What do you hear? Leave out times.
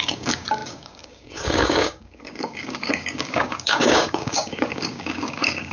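Close-miked wet eating sounds of spicy tteokbokki noodles and beef brisket: noodles slurped and chewed with sticky, squelching mouth noises and many small clicks.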